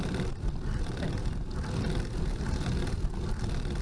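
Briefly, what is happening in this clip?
Steady low rumbling noise from a road bicycle climbing slowly on asphalt: tyre and road noise with wind buffeting the bike-mounted camera's microphone.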